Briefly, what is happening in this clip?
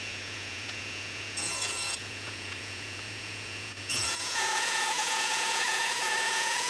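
Power tools cutting thin wooden strips. A table saw runs and rips strips.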